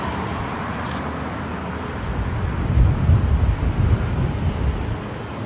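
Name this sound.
jet engine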